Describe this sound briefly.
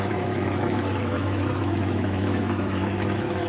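Handheld thermal fogger's pulse-jet engine running with a steady, loud, low-pitched drone as it blasts out insecticide fog.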